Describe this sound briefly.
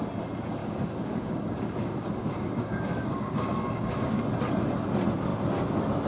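DR1A diesel multiple unit pulling out past the listener.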